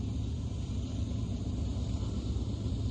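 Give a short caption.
Steady low rumble and hiss of a freight train carrying on just after its locomotive has passed, with no distinct knocks or horn.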